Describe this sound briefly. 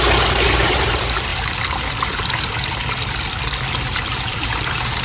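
Water trickling and splashing over natural stones into a garden fish pond, the sound of a small rock waterfall.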